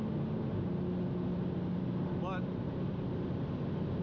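In-cabin sound of an Audi S3 8P's turbocharged 2.0 TFSI four-cylinder pulling hard at high autobahn speed, a steady engine note under heavy road and wind noise. The note steps slightly lower in pitch just under a second in, then holds steady.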